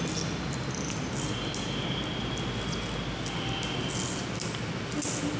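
Clear adhesive tape being peeled off its roll and wound around plastic drinking straws: irregular short crackles, with a faint thin high whine at times as the tape unrolls and one sharper click near the end.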